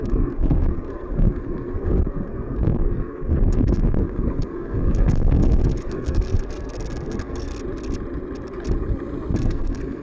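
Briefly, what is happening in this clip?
Riding noise picked up by a camera on a moving bicycle: a steady low rumble of wind and road with frequent small rattles and knocks from the bike.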